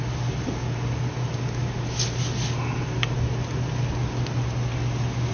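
Steady low mechanical hum, with a few short hisses a little over one and a half seconds in.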